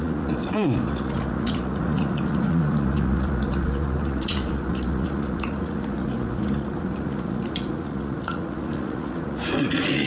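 Close-up mouth sounds of a person eating seafood boil by hand: wet chewing with small clicks, a short sucking sound falling in pitch about half a second in, and a louder burst of slurping near the end. A steady low hum runs underneath.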